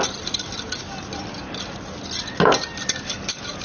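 Bangles on both wrists jingling and clicking as hands pinch off and shape stiff dough, with two louder clinks: one at the start and one a little past halfway.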